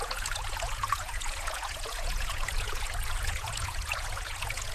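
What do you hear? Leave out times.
Shallow, rocky stream rushing and splashing over stones close to the microphone: a steady hiss of running water over an uneven low rumble.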